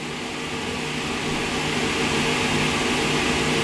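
Steady room noise: an even hiss with a low, steady hum underneath, and no other events.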